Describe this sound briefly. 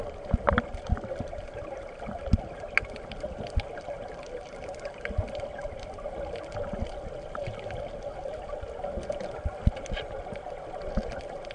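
Underwater ambience: a steady, muffled rush of water with a constant drone beneath it, scattered sharp clicks, and irregular low knocks of water moving against the microphone.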